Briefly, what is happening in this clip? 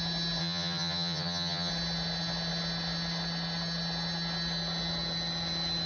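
CNC router spindle driving an HSD double-sided drilling aggregate head, running at speed with a steady low hum and a high whine.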